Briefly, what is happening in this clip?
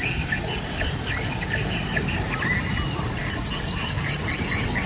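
Small birds calling in a rice paddy.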